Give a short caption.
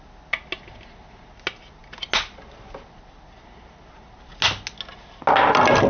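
Cutters snipping through the battery's internal 12 AWG wires: several sharp snips and clicks.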